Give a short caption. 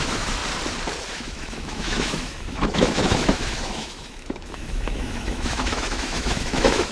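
Enduro mountain bike rolling down a leaf-covered forest trail: tyres rustling and crunching over dry leaves and dirt, with wind rushing over the action camera's microphone.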